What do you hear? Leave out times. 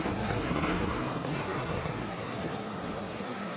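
Boeing 777-300ER's twin GE90-115B turbofans running at taxi power as the airliner taxis and turns onto the runway.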